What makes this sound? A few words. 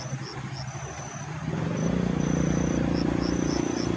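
engine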